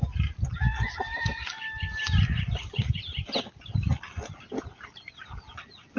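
A cow munching feed from a plastic trough: faint crunching clicks and low bumps at its muzzle. A rooster crows once in the background, a long held call from about a second in to about two and a half seconds.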